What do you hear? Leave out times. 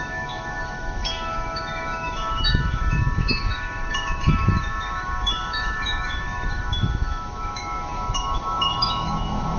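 Wind chimes ringing.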